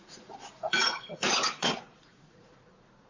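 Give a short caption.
Kitchen clatter of dishes and cutlery being handled, a few short knocks and scrapes.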